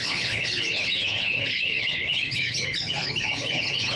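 Many caged green leafbirds (cucak hijau) singing at once: a dense, continuous chorus of quick, overlapping high chirps and warbles, with people's voices faintly beneath.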